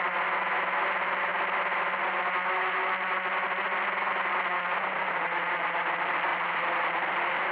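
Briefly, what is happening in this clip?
Blade 350QX quadcopter's four electric motors and propellers whirring steadily, heard close up from its own onboard camera, the pitch wavering slightly as the motors adjust in flight.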